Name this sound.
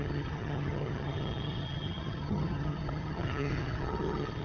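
rumble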